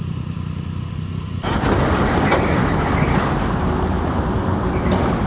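Motorcycle engine idling low and steady. About one and a half seconds in, the sound cuts to a louder, steady rushing noise with no clear tone.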